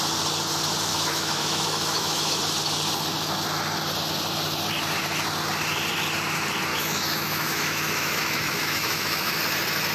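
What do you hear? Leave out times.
CLAAS tracked combine harvester running steadily while harvesting a standing crop: a loud, even engine note that holds one pitch, with the machine's working noise over it.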